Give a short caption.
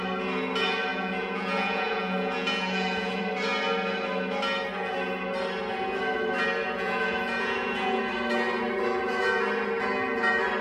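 Church bells pealing: many strokes coming in quick succession and overlapping into one continuous ringing.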